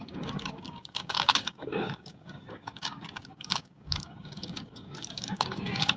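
Irregular crackling, rustling and light clicking of hands working compost soil around a nursery seedling as it is planted in a cut-down metal oil tin.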